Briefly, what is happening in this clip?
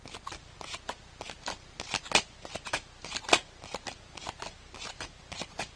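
A stack of Pokémon trading cards being flipped through by hand one at a time, each card giving a short papery flick or snap against the next.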